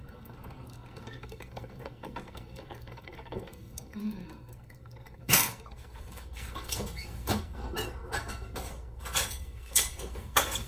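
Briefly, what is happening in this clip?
A Mr. Coffee drip coffee maker brewing into its glass carafe, with a faint, rapid patter of dripping and ticking.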